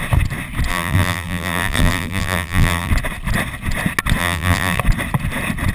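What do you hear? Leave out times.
Footsteps on a dirt and gravel trail, picked up through a chest-mounted GoPro Hero 2: a steady, even rhythm of dull thuds from a brisk downhill hike or jog, with the camera jostling.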